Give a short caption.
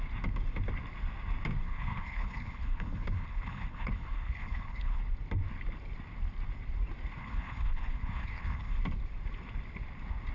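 Kayak paddling: a double-bladed paddle dipping and pulling through the water, with water washing along the hull.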